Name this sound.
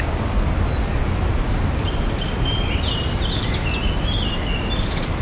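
songbird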